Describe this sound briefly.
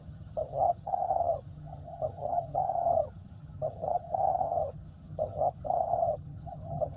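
Spotted dove cooing.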